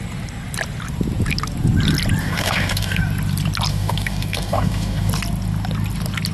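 Water sloshing and splashing in a metal basin as hands rub and turn a slab of raw pork belly, with irregular small splashes and drips. A low steady hum runs underneath from about one and a half seconds in.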